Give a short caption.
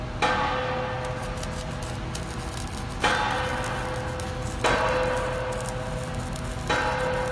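Steel being struck on the steel rack structure.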